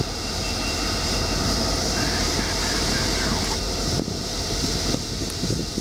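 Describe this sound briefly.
EMD SD70MAC diesel-electric locomotive, running as a distributed power unit mid-train, passing close by with its 16-cylinder diesel engine running, over the steady rumble of train wheels on the rails.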